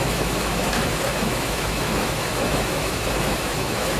425 Highway 1 W - Dishwasher
This is a recording of a dishwasher running.